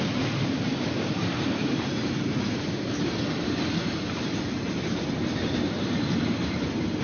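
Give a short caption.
Freight train of container wagons rolling past close by: a loud, steady noise of steel wheels running on rail.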